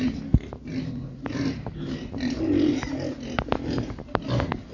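Several piglets grunting and snuffling close up in short repeated bursts, with sharp clicks and taps throughout, the loudest about half a second in.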